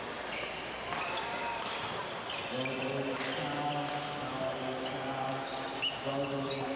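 Badminton rally: rackets striking the shuttlecock in a quick exchange of sharp hits, with sneakers squeaking on the court floor.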